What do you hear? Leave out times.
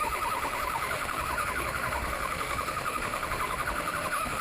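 Electric motor and gear drivetrain of an Axial SCX10 1/10 scale RC crawler whining steadily as it crawls over gravel, the pitch wavering up and down. Heard close up from a camera mounted on the truck.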